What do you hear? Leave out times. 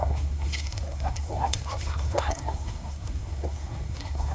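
Natal spurfowl feeding at a seed feeder: many sharp pecking clicks and a scatter of short, soft squeaky chirps, over a low steady rumble.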